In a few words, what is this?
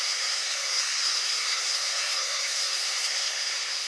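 power tool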